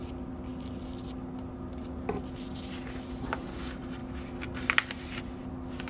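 Paper being handled and folded on a cutting mat: soft rustling with a few short crisp crackles, the sharpest a quick pair a little past the middle. A steady low hum runs underneath.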